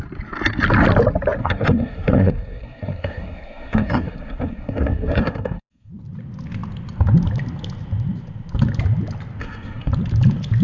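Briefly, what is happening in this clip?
Water sloshing and splashing around a GoPro camera hanging on a fishing line at the sea surface.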